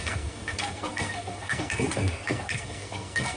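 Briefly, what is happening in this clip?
Cutlery clinking and scraping against a dish during a meal, as irregular small taps and clicks spread through the whole stretch.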